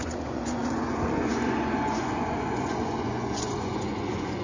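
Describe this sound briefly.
Footsteps crunching on gravel ballast and dry grass.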